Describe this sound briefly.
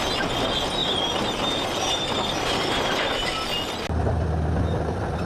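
Large diesel crawler bulldozers running in three successive recordings.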